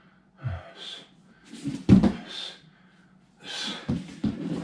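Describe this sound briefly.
A man breathing hard in short, irregular breaths while drilling on his own, mixed with soft thuds and scuffs of his hands, feet and body on foam interlocking mats.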